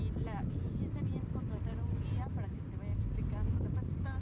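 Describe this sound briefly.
Steady low road and engine rumble inside the cabin of a moving car, with a woman's voice talking over it.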